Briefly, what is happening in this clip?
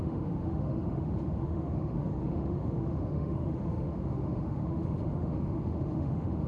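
Steady cabin noise inside a Boeing 737-700 on approach: a constant, even rumble of airflow and its CFM56-7B turbofan engines.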